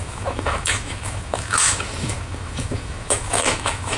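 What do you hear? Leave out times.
A person chewing and biting food close to the microphone, with sharp, irregular crunches.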